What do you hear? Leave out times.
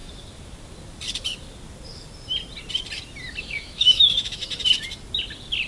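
Eurasian blackcap singing.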